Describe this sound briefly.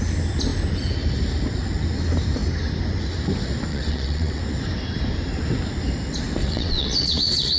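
Mangrove jungle ambience.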